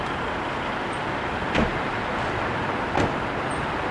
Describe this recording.
Recording of a bus engine stalled, birds flying and flapping, vehicles passing, car door opening, rollers on the sidewalk, distant group chatter, pedestrians walking, running child.